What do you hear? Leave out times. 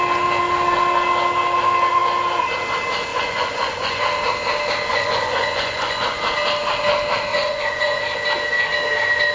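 O-scale model Norfolk & Western steam locomotive's onboard sound system.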